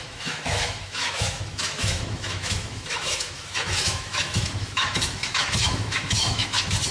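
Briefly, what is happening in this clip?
Veritas bevel-up smoother, a cast-iron hand plane, pushed in repeated strokes across a wooden board, each stroke a short hiss of the blade slicing off a shaving.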